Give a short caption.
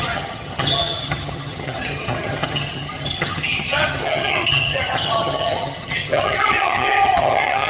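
A basketball being dribbled on a hardwood gym floor, with rubber-soled sneakers squeaking as players run and cut.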